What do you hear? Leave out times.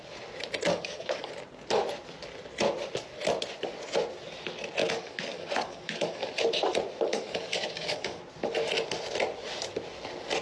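Farrier's rasp filing a Shire horse's hoof.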